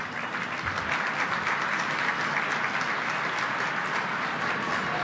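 A large audience applauding, a dense, steady clapping of many hands.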